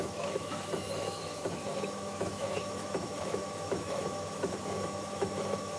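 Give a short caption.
Drill press running, its spiral bit boring into a wooden frame held in a cross-slide vise, with a dense crackle of cutting and chips over the steady motor tone.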